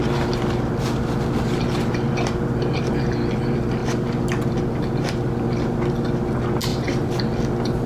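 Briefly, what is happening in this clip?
Close-miked chewing of a mouthful of veggie wrap (tortilla, spinach and fresh vegetables): soft, wet mouth clicks and smacks.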